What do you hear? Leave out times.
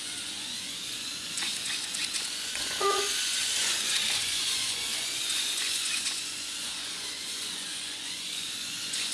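Analog slot car's small electric motor whining, with its pickup braids hissing along the track rails as it laps under computer control; the whine wavers up and down as its speed changes.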